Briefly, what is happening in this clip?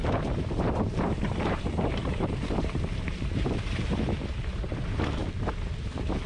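Yeti SB115 mountain bike on Maxxis Minion DHR tyres riding dirt singletrack: a steady tyre rumble with irregular knocks and rattles as the bike goes over bumps, and wind buffeting the handlebar-mounted camera.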